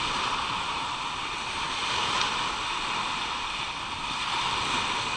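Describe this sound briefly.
Sea waves washing onto a sandy beach.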